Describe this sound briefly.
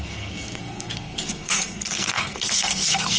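Steel spoon stirring thick ground peanut chutney in a stainless steel bowl, scraping against the metal.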